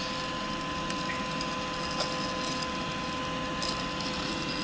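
Steady quiet machine hum with a faint constant high tone, and two light clicks.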